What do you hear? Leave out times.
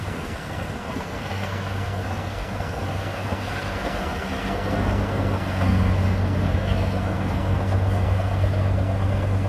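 Komatsu D53P crawler bulldozer's diesel engine running steadily as it works.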